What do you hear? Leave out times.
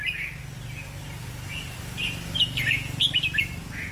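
A caged white (leucistic) red-whiskered bulbul singing.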